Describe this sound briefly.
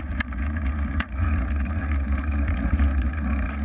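Steady, loud rumble of a knobby-tyred vehicle riding over a rough dirt track, broken by many short knocks and rattles as it hits bumps.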